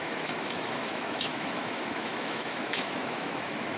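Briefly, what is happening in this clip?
Green shoots being picked in dense undergrowth: over a dozen sharp snaps of stems being broken and cut, at irregular intervals, over a steady rustle of leaves.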